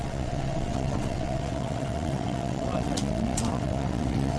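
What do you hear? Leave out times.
Engine and road noise heard from inside a moving tour bus.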